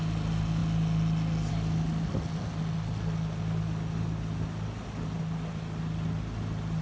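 Small tiller-steered outboard motor running steadily under way, its drone holding one pitch throughout, over a rush of water and wind.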